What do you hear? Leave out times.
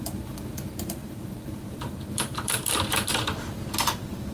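Typing on a TEX Shinobi mechanical keyboard: runs of quick key clicks with short pauses between them.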